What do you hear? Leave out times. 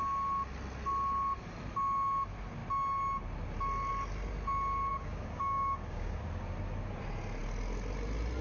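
Heavy diesel snow-clearing machines, among them a Caterpillar motor grader, running steadily with a deep engine rumble.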